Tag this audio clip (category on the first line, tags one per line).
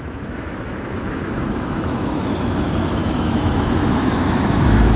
Sound effects > Vehicles
tampere
car
field-recording